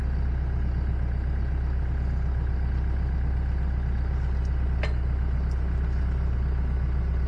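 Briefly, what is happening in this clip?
Steady low drone of the motor driving a homemade engine rotator as it slowly turns a 6-71 Detroit Diesel block over.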